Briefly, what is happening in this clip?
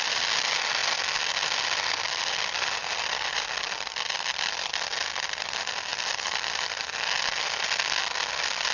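A spark-spraying firework fountain burning, giving a steady, loud rushing hiss dense with fine crackling.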